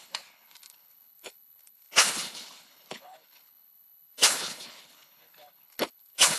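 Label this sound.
rifle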